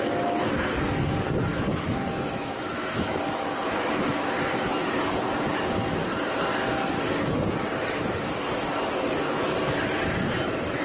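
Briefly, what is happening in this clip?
Jet engines of a taxiing Shenzhen Airlines airliner running at low taxi power: a steady rushing noise with a thin high whine on top.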